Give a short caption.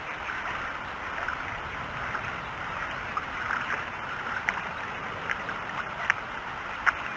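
Steady rushing of water at a river mouth.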